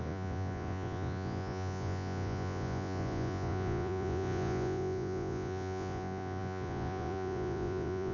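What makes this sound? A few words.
CNC router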